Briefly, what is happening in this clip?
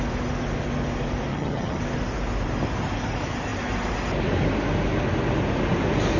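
Parked diesel semi trucks idling close by.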